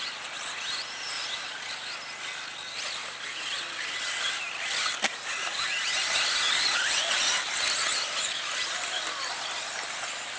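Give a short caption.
Several 1:10 four-wheel-drive electric RC buggies with brushless motors whining as they race, each pitch rising and falling with the throttle.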